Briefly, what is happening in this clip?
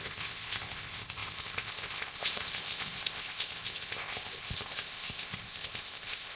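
Chopped onions dropped into hot oil with spluttered cumin seeds in a kadai.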